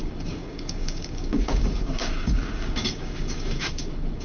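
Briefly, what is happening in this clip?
Trading cards being handled in gloved hands: a run of light clicks and card-edge rustles.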